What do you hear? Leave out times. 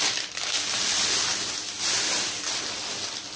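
Clear plastic packet of fabric flower petals crinkling as it is handled and lifted away.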